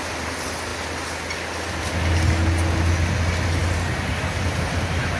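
A low rumble that swells about two seconds in and holds, with a brief faint hum over it.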